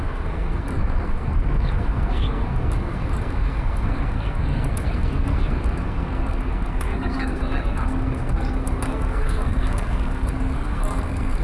Walking along the river, Pedestrian, Traffic Sound, A lot of people riding bicycles through
Binaural recordings, ( Proposal to turn up the volume )
Zoom H4n+ Soundman OKM II
Zhongshan District, Taipei City, Taiwan, 16 February 2014